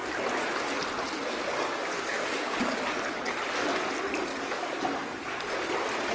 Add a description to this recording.
In an underground mine, to get into the "Butte" mine, we are forced to walk in a 1m30 deep water. It could get hard for material...